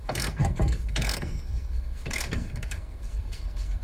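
Wrench working a shock absorber mounting bolt loose on a 1999 Opel Astra's front suspension: a handful of short, irregular ratcheting clicks and metal scrapes.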